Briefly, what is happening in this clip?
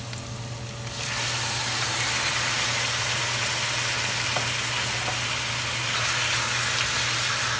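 Hot oil sizzling lightly under sautéing onion and garlic in a stainless steel pan.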